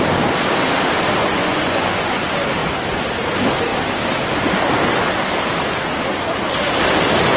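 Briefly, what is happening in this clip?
Sea waves washing in among rocks on a beach.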